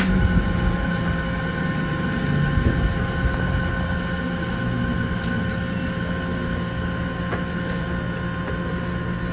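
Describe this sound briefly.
209-500 series electric train motor car braking to a halt.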